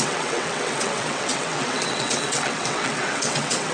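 About ten light, sharp clicks at irregular spacing over a steady low hiss, with one brief thin high tone about halfway through.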